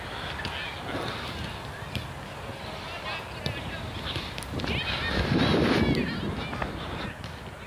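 Outdoor soccer practice: players' voices and calls carry across the field, with a few sharp thuds of balls being kicked. A louder burst of calling comes about four and a half to five and a half seconds in and is the loudest part.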